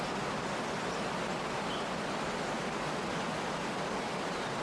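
Steady rush of water pouring over the Venta Rapid, a very wide, low river waterfall: an even roar of falling and foaming water.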